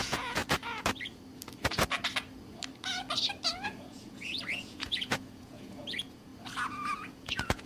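Pet budgerigar chattering to itself: a quick run of clicks mixed with short warbled, squeaky notes, broken by brief pauses.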